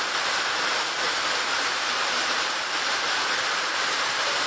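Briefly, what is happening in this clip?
Tennis balls struck by rackets in a practice hit: sharp, single thwacks now and then at irregular gaps, over a steady loud hiss.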